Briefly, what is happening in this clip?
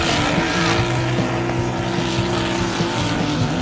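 Pulling pickup's engine running at high revs under load as it drags a weight-transfer sled.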